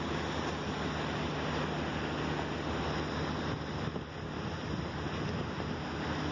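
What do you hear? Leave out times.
Boat engine running steadily under the rush of water along the hull, with wind buffeting the microphone.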